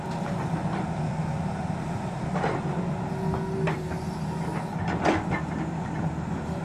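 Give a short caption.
Hitachi crawler excavator's diesel engine running steadily under digging load, with several sharp clanks and scrapes as the bucket bites into rock and stony soil.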